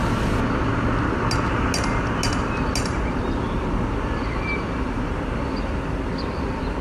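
A cat rattling a front door's metal knocker: four sharp metallic knocks, roughly half a second apart, over a steady background hum.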